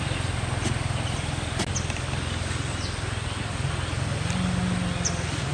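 Hand digging in sandy soil: faint intermittent scrapes and soft taps as soil is scooped out, over a steady low background rumble.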